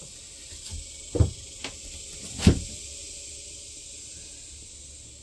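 A few dull thumps over a steady hiss. The two loudest come about a second in and about two and a half seconds in.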